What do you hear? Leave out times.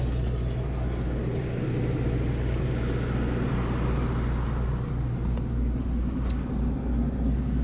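A sportfishing boat's engine running with a steady low hum.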